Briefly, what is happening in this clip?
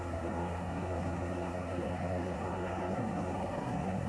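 A 640 tractor's engine running steadily under load while powering a wheat thresher, the engine and the threshing machine together making one continuous loud drone with a steady low hum.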